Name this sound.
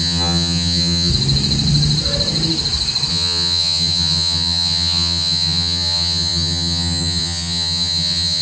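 insects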